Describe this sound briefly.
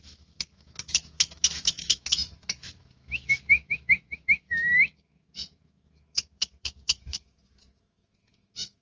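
Pet starling whistling and chattering: quick runs of short rising whistle notes, single upward-sweeping whistles, and bursts of sharp clicking calls in between.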